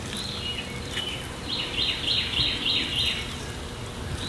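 A bird calling: a few high chirps, then a quick run of about half a dozen falling chirps in the middle, over faint outdoor background noise.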